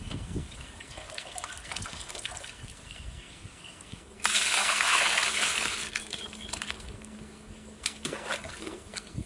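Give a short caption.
Water splashing and trickling.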